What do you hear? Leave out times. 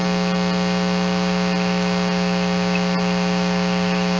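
Steady electrical hum with a buzzy series of evenly spaced overtones.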